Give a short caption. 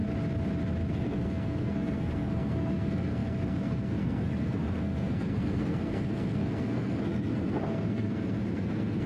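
Boeing 787-8 turbofan engines at takeoff thrust, heard inside the cabin as a loud, steady roar with rumble as the jet accelerates down the runway.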